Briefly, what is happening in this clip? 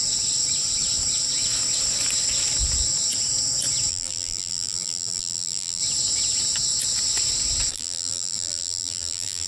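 Steady, high insect chorus shrilling without a break.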